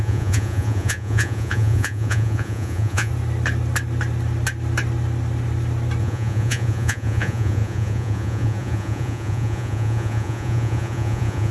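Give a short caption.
Steady low hum of the wok stove's gas burner.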